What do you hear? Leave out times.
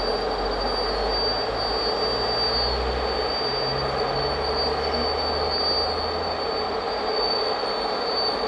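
Freight wagons of a long intermodal train rolling past on the rails.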